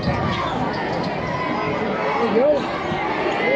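Basketball being dribbled on a hardwood gym floor, with short thuds, over a crowd's steady chatter and occasional shouts.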